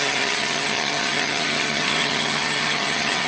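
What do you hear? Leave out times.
Water-cooled circular blade of a stone-cutting saw grinding through a large stone boulder.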